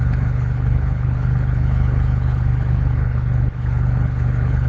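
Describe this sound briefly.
Triumph Bonneville T120's parallel-twin engine running steadily on the move.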